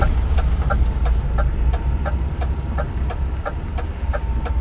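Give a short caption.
DAF lorry's diesel engine running at low speed in the cab, a steady low rumble, with a rapid, even ticking repeating through it.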